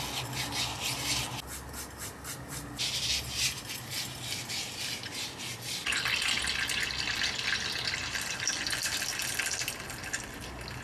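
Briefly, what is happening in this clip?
Lemons being scrubbed by hand with coarse Himalayan salt.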